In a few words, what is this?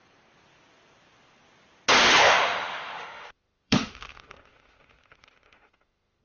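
rifle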